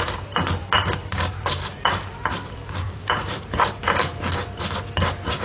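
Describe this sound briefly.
Stone pestle (ulekan) grinding white peppercorns and candlenuts in a stone mortar (cobek): rapid, uneven strokes of stone scraping and knocking on stone.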